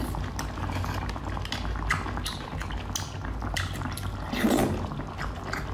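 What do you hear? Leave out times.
Close-miked eating of saucy shellfish: wet slurping and chewing, with short clicks of chopsticks against the shell.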